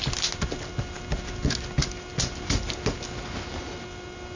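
Hands pressing and patting pie-crust dough on parchment paper over a wooden counter: soft, irregular taps and paper rustles, thinning out and growing fainter near the end.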